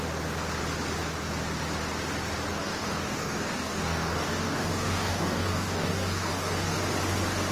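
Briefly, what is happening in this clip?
Boat engine running under way, a steady low hum over the loud rush of water along the hull.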